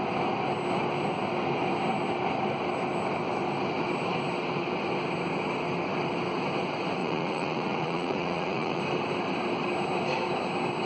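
Gear hobbing machine running with a servo drive, cutting teeth on a shaft: a steady, loud mechanical running noise with a few constant hum tones, unchanging throughout.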